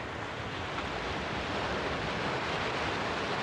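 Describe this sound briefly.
Ocean surf at the water's edge.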